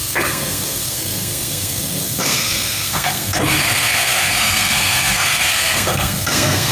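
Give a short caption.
Chevalier QP2033-L CNC vertical machining center running a program: a steady running hum with several clicks and knocks from its moving axes.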